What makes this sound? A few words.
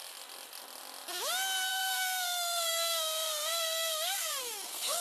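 sawmill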